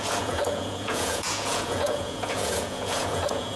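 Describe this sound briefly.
Graef automatic meat slicer running, its carriage driving back and forth to cut cured ham onto a rotating plate.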